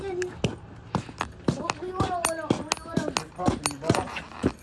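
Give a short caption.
Footsteps on a concrete walk.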